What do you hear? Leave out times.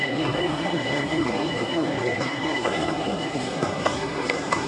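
Oude Tufferbaan amusement-park ride train running along its track, wheels clacking over the rail joints.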